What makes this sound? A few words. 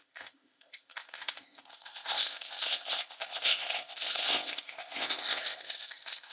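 card pack wrapper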